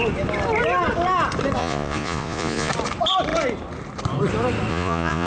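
Several voices shouting and calling out during a basketball game, with a run of short knocks about halfway through from the ball bouncing on the court.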